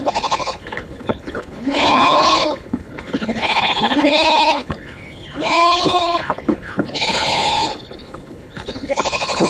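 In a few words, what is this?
lamb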